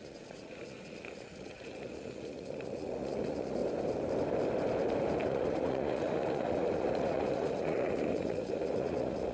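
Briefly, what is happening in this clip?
Mountain bike rolling over a dirt road.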